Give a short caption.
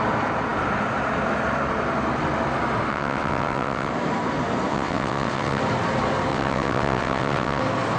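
Diesel engines of Schlüter tractors running steadily.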